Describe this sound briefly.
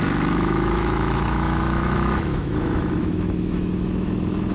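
Harley-Davidson V-Rod V-twin engine accelerating through the gears.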